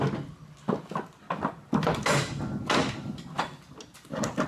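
Craftsman walk-behind lawn mower being tipped over onto its side on a wooden workbench: a series of clunks, knocks and scrapes as the steel deck and wheels shift and come down. The loudest knocks come about two and three seconds in.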